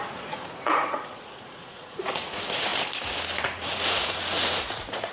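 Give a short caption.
Meat sizzling on an electric tabletop grill plate. A steady hiss comes first.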